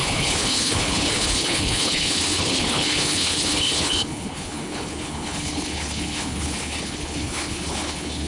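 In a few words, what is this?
hose spray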